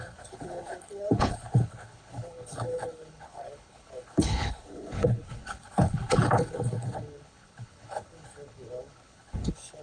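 A handmade paper gift bag being handled: paper rustling and crinkling with several short knocks against the desk, the loudest a little before and just after the middle, as the bag is lifted and then set down upright.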